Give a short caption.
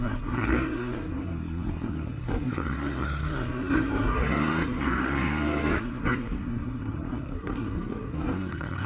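Off-road trail motorcycle engine revving up and down over and over as it is ridden hard over rough ground, with clattering knocks from the bike jolting over the terrain.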